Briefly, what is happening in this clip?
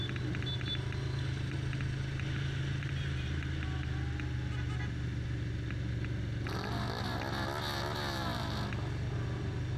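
Ducati Paso 750's air-cooled V-twin running at low speed, heard from a helmet camera on the bike.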